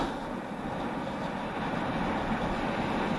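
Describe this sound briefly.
Edges sliding and scraping over packed snow on a downhill run: a steady rushing scrape that swells and eases from turn to turn, with a few brief sharper scrapes.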